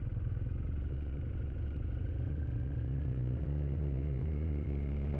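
Motorcycle engine running steadily at low speed while being ridden.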